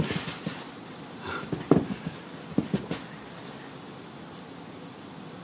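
A dachshund puppy gives a few short, low vocal sounds while playing with a plush toy in the first three seconds, then only a faint steady hiss remains.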